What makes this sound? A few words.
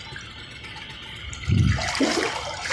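water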